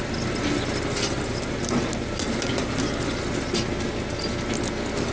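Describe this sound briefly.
A hand brushing and picking at dry dirt and grit on the ground: faint scattered ticks and rustles over a low hiss.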